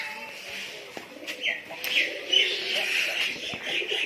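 Pigeons cooing steadily, with a few short, higher bird chirps about midway through.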